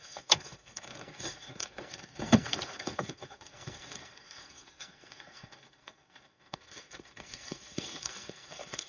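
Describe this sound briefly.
Scattered clicks, knocks and rustling as a car stereo head unit is worked out of its dashboard opening and its plastic wiring connectors are handled, with a few sharper knocks among them.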